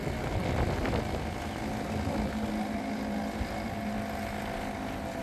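A 1978 Johnson 2 hp two-stroke outboard motor running at a steady speed, pushing a small boat along a river.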